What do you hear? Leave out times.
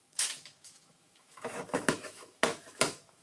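Hands unpacking batteries: two long stretches of crinkling and tearing plastic packaging, with scattered clicks.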